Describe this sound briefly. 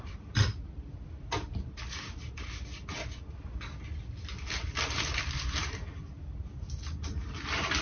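Aluminium highlighting foils crinkling and rustling faintly as they are lifted, brushed and folded.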